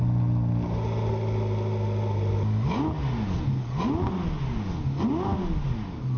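Ferrari SF90 Spider's 4.0-litre twin-turbo V8 idling, then revved three times in quick blips about a second apart. It settles back to idle before a fourth rev begins right at the end.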